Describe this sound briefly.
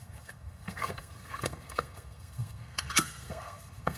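Handling noises at a workbench: a scatter of sharp clicks and light knocks as hands move gear about.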